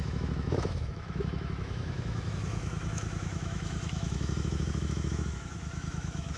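Motorcycle engine running at low revs with a pulsing beat as the bike rolls along a rocky dirt trail, with a knock a little under a second in. The engine note drops about five and a half seconds in as the throttle is eased off.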